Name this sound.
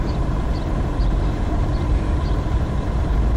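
diesel locomotive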